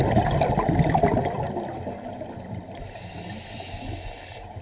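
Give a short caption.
Scuba diver breathing through a regulator underwater.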